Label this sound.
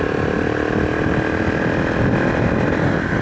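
motorcycle engine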